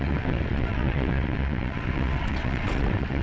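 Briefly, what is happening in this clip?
Steady wind rushing over the microphone of a camera carried on a road bike at racing speed, a loud low rumble that never lets up.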